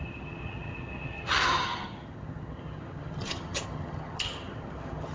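A woman's short, breathy huff of frustration about one and a half seconds in, then a few faint clicks over quiet room tone.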